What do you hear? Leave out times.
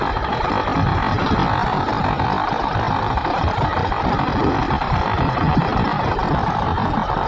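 Heavy diesel engines of hydraulic excavators and a dump truck running steadily as the excavators dig and load ore.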